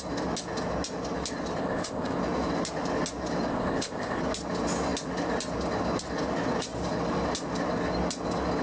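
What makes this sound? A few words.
train wheels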